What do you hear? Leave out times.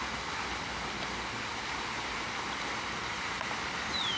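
Steady rushing background noise.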